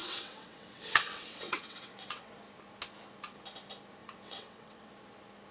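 Small metal hard-drive parts and a Torx screwdriver being handled: a brief scrape, then a string of sharp metallic clicks, the loudest about a second in, thinning to a few light clicks later on.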